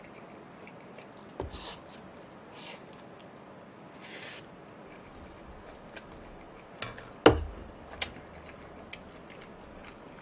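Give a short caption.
A person eating jjajangmyeon (black-bean-sauce noodles) with chopsticks: a few short slurps and chewing.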